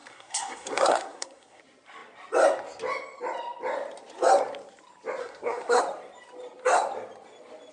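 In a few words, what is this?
dog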